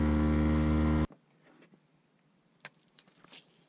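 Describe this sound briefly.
Boat motor on an inflatable boat speeding up.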